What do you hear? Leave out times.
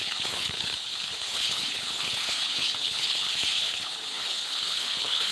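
Chopped banana stem frying in hot oil in an aluminium wok, sizzling and crackling loudly and steadily as a metal spatula stirs it.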